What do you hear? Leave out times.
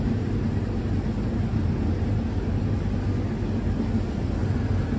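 John Deere S790 combine running under load while cutting yellow peas, heard from inside the cab: a steady low drone from the engine, threshing and header, with no change in pitch or level.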